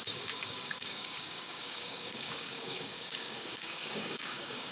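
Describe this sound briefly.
Insects singing in one steady high tone, with scattered sharp clicks as pearls are pulled from an open freshwater mussel and knock against each other and the shell.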